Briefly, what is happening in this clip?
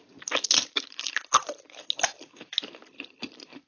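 Close-miked chewing of a chocolate-filled green tea rice cake.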